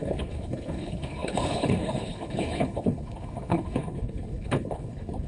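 Water rushing along a sailboat's hull under sail, with wind buffeting the microphone, and a few sharp knocks about one and a half, two and a half, three and a half and four and a half seconds in.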